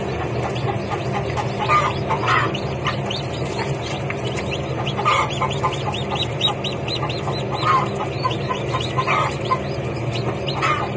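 Newly hatched chicks peeping: a continuous stream of short, high cheeps, several a second, with louder calls about two, five, eight, nine and eleven seconds in. A steady low hum runs underneath.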